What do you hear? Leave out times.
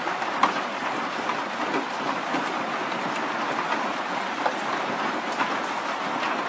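Steady rain falling, with individual drops ticking louder here and there; it starts and cuts off abruptly.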